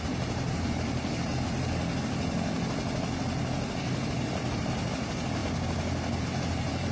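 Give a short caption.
Helicopter engine and rotor running steadily, a constant noise with a low hum that does not change.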